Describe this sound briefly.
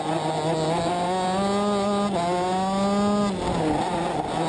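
Shifter kart's two-stroke engine at racing speed.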